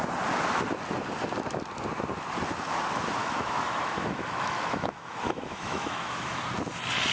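Road traffic passing on a multi-lane road, cars and pickups going by, with wind buffeting the microphone. Near the end a semi truck's engine comes close and grows steadier and louder.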